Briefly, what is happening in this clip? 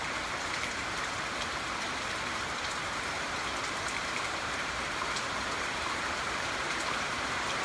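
Steady rain falling, an even hiss with scattered individual drops ticking.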